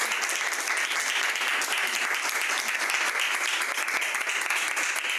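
A small group of people applauding, a steady, dense clapping of many hands.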